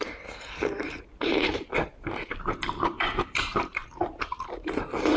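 Close-miked eating sounds: a piece of cooked octopus tentacle being bitten and chewed. It is faint, with irregular wet clicks and small crunches.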